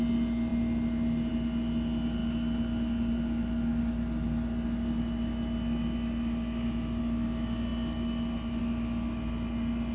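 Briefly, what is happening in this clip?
A steady mechanical hum with a constant low drone tone and a fainter higher tone above it, holding level throughout.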